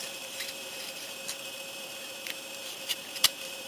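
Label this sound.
plastic model parts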